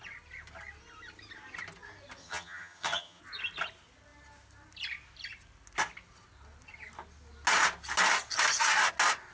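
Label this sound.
hand tool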